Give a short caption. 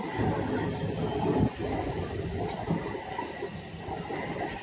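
Howrah local electric multiple-unit train running past a level crossing, its wheels clattering and rumbling unevenly over the rails.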